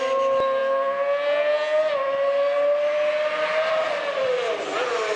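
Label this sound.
racing motorcycle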